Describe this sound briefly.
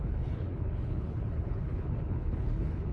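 Steady road and engine rumble heard inside a moving car's cabin.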